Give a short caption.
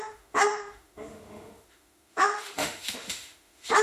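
Weimaraner barking over and over in play.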